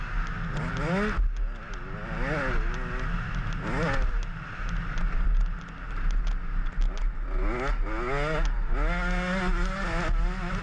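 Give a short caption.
Dirt bike engine revving hard while racing on a motocross track, its pitch climbing through each gear and dropping at the shift, again and again. A constant low rumble of wind buffets the helmet-mounted microphone.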